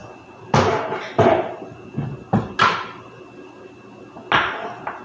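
A series of about seven sharp knocks and thuds at uneven intervals, like objects being knocked or set down on a hard kitchen surface; the loudest come about a half, one and four seconds in.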